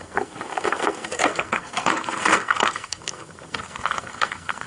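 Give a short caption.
A plastic blister tray being pulled off its cardboard card and handled, crinkling and crackling with many sharp clicks.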